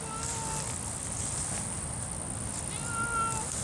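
Savannah cat meowing twice, short calls of about half a second, one at the start and another about three seconds in.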